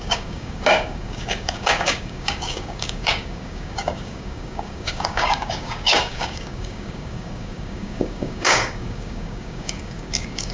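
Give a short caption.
Scattered sharp clicks, taps and short crinkles of a black plastic takeout food container and its lids being handled, with a raw egg being cracked open over a small plastic bowl.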